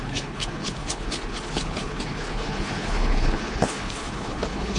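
Rapid light clicking, about four to five clicks a second, as a precision screwdriver turns out the small back-frame screws of a Samsung Galaxy S4. The clicking thins to a few scattered clicks about halfway through, and a brief low rumble rises about three seconds in, over a steady low hum.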